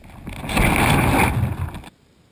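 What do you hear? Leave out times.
Underwater camera housing being jostled and swept through the water.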